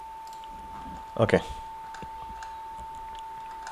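A few faint clicks of computer keyboard keys, over a steady, thin high tone.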